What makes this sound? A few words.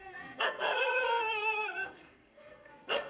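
dog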